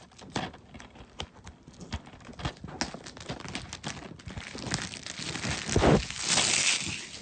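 Plastic-wrapped DVD case being handled and picked open: scattered clicks and crinkles, a knock about six seconds in, then a short burst of crinkling, tearing plastic.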